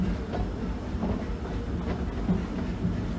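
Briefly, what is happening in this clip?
Disneyland Railroad passenger car rolling along the track: a steady low rumble of the running train, with scattered short knocks and clacks from the wheels and cars.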